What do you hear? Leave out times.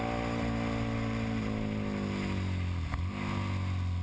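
KTM Super Duke's V-twin engine at track speed, with wind rushing over the microphone. The engine note drops and climbs again several times as the bike slows for corners and accelerates out.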